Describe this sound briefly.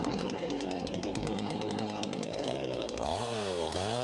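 Old Dolmar two-stroke chainsaw cutting a log at full throttle.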